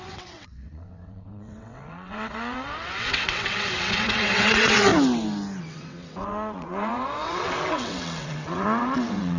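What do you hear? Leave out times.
Turbocharged 2006 Yamaha Apex snowmobile's four-stroke four-cylinder engine revving hard in two long pulls, each climbing in pitch and falling back. A few quick throttle blips follow.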